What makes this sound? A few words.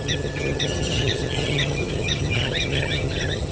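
birds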